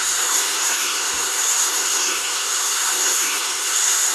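Dremel rotary tool with a sanding drum running steadily against the rubber bead of an RC off-road tyre, a constant high whine over a grinding hiss. It is scuffing the bead so the glue will hold.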